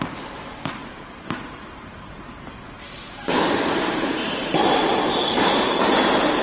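A tennis ball bounced three times on an indoor hard court before a serve, about two-thirds of a second apart. Then a louder rushing noise sets in suddenly, with the racket striking the ball on the serve about four and a half seconds in, a couple more knocks, and short high squeaks.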